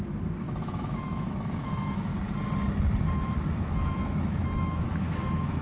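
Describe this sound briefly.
A truck engine runs with a low rumble.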